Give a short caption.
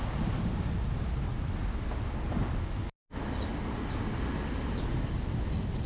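Wind buffeting the microphone.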